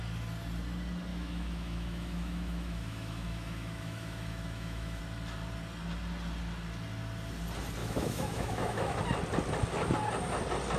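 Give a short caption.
Electric motors of a HUINA 580 metal RC excavator whirring steadily.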